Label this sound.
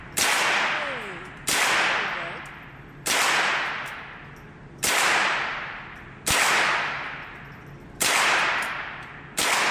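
rifle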